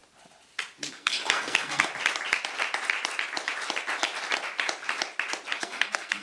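A small group of people clapping, starting suddenly about half a second in.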